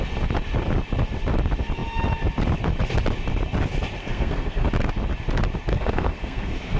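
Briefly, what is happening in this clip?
A passenger train running along the track, heard from aboard: a steady wheel-on-rail rumble with frequent clicks and clatter, and wind buffeting the microphone.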